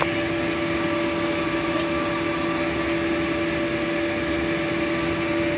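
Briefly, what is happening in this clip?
DC TIG welding on thin stainless steel plate with a Multipro TIG 200A-SA inverter at about 90 amps under argon: a steady hum and hiss while the arc burns.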